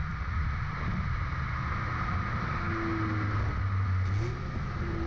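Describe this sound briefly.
Kia Elan's 1.8-litre naturally aspirated engine, heard through its stock exhaust while driving. The engine note climbs in pitch under acceleration and drops back at each gear change, several times over.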